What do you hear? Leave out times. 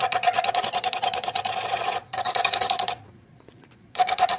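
Hand abrasive work on the steel shaft of an electric motor armature held in a vise.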